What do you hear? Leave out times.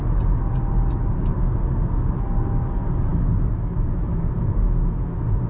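Steady low road rumble of a Toyota Camry XV80 hybrid driving.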